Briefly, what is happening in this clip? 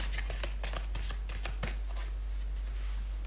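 Tarot cards being handled and shuffled.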